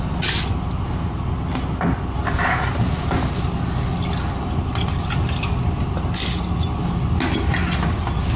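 Soaked rice being tipped into a steel pot of hot water: soft watery splashing and dripping, with a few short sharp clicks, over a low steady hum.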